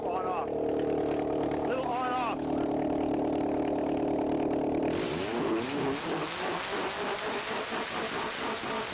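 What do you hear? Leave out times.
Nissan 200SX engine running through a hood-mounted 'fart cannon' exhaust: idling.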